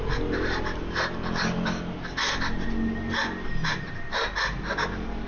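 A woman breathing in short, uneven gasps in distress, each breath sharp and audible.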